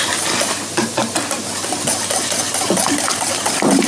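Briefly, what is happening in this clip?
Eggs, flour and milk being stirred together in a bowl: a continuous scraping and many quick clicks of the utensil against the bowl.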